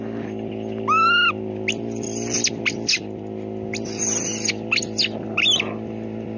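Baby monkey crying: a string of short, high-pitched squealing calls, each rising and falling, with one lower call about a second in. A steady low hum runs underneath.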